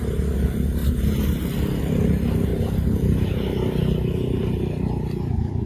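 A motor vehicle's engine running, a steady low rumble that is a little louder in the middle.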